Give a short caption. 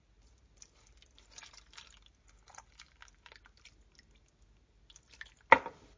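Beef stock being poured from a cup into a ceramic slow-cooker crock over a beef tongue and vegetables, with soft splashing and scattered small clicks.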